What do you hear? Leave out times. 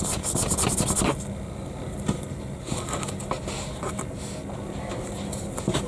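Fingers rubbing and pinching soft modelling clay on a tabletop.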